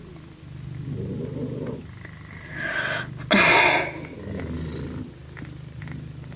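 Mother Persian cat purring while nursing her newborn kittens, with one brief, loud, sharp sound about three and a half seconds in.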